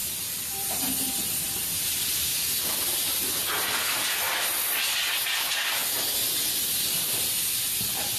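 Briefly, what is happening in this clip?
Compressed air hissing steadily from an air blow gun, blowing dust off a bare truck cab during paint prep. A few light knocks.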